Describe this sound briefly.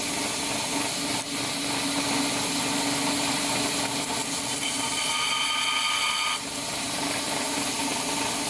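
Bench belt sander running steadily.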